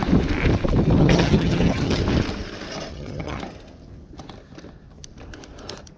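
Wind rushing over the microphone of a mountain bike rider moving at speed, dying away about two and a half seconds in as the bike slows. After that come quieter tyre noise on the trail and scattered light clicks.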